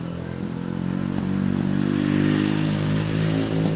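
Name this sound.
vehicle engine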